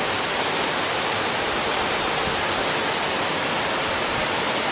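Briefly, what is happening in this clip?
Steady rushing of a waterfall.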